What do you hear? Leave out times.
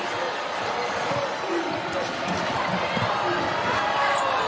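Basketball arena game sound: a ball dribbling on the hardwood over a steady hum of crowd voices.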